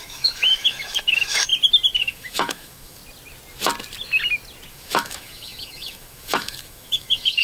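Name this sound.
knife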